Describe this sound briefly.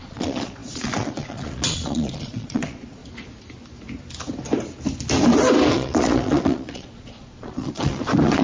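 Handling noise from a coated-canvas and leather satchel: irregular rustling bursts as the bag is moved about.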